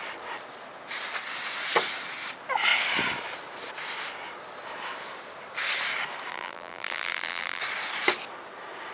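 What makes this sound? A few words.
spray can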